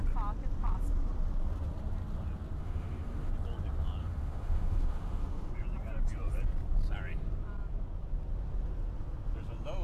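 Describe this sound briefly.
Steady low road and engine rumble inside the cabin of a vehicle moving at highway speed, with indistinct voices heard at times over it.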